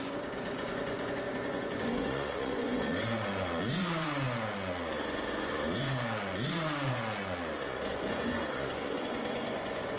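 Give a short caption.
KTM 65 SX two-stroke single-cylinder engine running through an FMF Turbinecore 2 spark-arrestor silencer, idling and revved in short throttle blips, mostly in pairs, several times, the pitch rising and falling with each blip.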